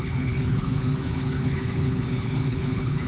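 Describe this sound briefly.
C5 Corvette's V8 engine idling steadily.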